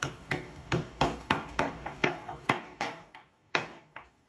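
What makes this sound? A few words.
chisel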